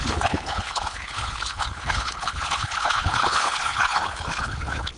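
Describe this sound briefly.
Shallow seawater sloshing and splashing as a German shepherd wades through it along the shoreline.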